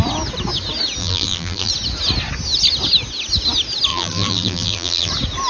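Native chickens feeding as a flock: many young birds peeping with quick, high, falling cheeps, and hens clucking softly now and then.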